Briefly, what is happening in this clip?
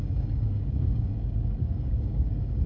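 Steady low rumble of a moving vehicle's engine and tyres on the road, heard from inside the vehicle.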